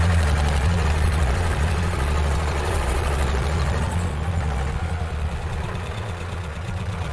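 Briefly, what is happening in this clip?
Heavy construction-machinery engine running steadily at idle, a deep, even rumble with a faint wavering higher whine coming and going.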